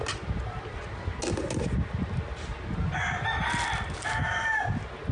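A rooster crowing once, starting about three seconds in and lasting nearly two seconds, with a break near its end. Earlier, two sharp clicks.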